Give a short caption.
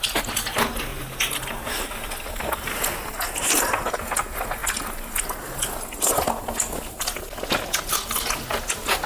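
Close-miked eating by hand: chewing and mouth smacks of rice and curry, with fingers mixing rice on the plates, heard as a scatter of short wet clicks.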